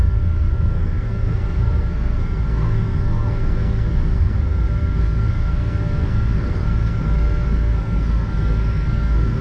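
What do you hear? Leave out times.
Cabin noise of a Boeing 777-200ER taxiing, heard from a seat over the wing: a steady low rumble with constant whining tones from its Rolls-Royce Trent engines at idle.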